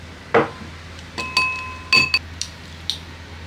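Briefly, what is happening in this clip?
Kitchen handling sounds: a string of light clicks and knocks of tableware and utensils being set down.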